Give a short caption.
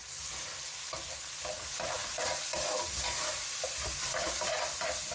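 Onions and ground spices sizzling in hot oil in a stainless steel pot while a metal spoon stirs them, scraping and clicking against the pot's base and sides.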